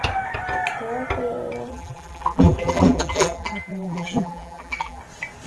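A spoon stirring a powdered milk drink in a glass and knocking against its side: two loud clinks about half a second apart near the middle, with lighter taps around them.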